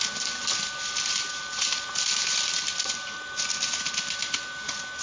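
Dry undergrowth and twigs rustling and crackling in quick irregular clicks as a dog forages and pushes through it, with a faint steady high whine underneath.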